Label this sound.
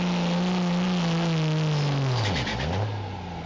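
diesel truck engine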